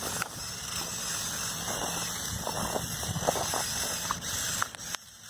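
Two Lego buggy motors driving the RC snowmobile's doubled tracks over snow and grass: a steady mechanical whir with rattling, dropping off briefly about four and a half seconds in.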